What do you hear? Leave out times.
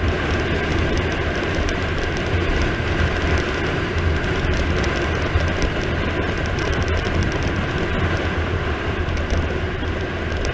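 Steady wind rush over the camera microphone with tyre noise on asphalt from a bicycle coasting fast down a mountain road.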